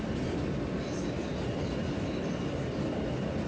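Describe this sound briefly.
Inside a New York City subway J train running on elevated track: a steady rumble and rattle of wheels on rails.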